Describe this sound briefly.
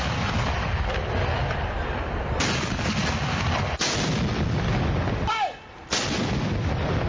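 Ceremonial artillery guns firing a gun salute.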